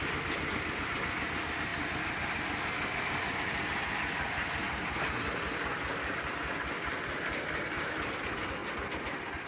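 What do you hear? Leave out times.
Horizontal single-cylinder diesel engine running steadily, driving a trailer-mounted band sawmill on a test run.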